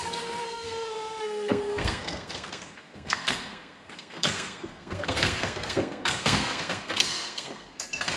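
Metal hoof-trimming chute being worked: a steady whine sinks slightly in pitch and stops about one and a half seconds in, followed by a rapid series of sharp metal knocks and clanks from the chute's frame and fittings.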